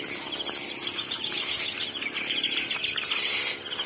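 Early-morning farm field chorus: a steady, high insect drone with many birds chirping over it.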